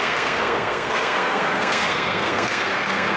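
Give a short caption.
Ice hockey play at a faceoff.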